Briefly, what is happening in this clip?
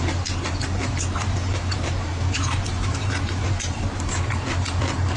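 Close-miked eating sounds: wet chewing, slurping and smacking of lips as green vegetable stalks are sucked in and chewed, with many irregular sharp mouth clicks over a steady low hum.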